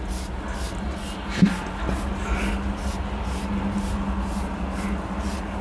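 Comb scratching through short hair in quick repeated strokes, about two or three a second, with a single thump about one and a half seconds in.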